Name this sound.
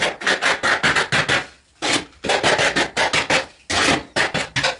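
trowel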